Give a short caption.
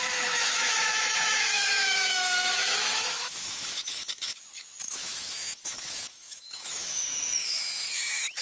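Handheld rotary tool with a cutting bit whining at high speed as it cuts a circular hole through a wooden plank ceiling.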